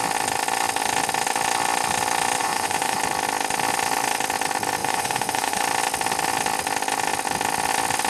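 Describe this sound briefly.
Homemade miniature single-cylinder two-stroke engine running steadily at high speed on a gasoline and oil mix, a constant high-pitched buzz.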